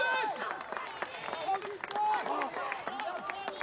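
Several people cheering and shouting together at once, just after a goal, with scattered claps among the voices.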